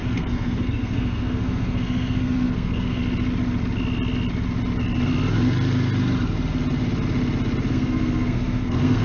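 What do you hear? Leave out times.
1982 Honda GL500 Interstate's water-cooled V-twin engine running on the road.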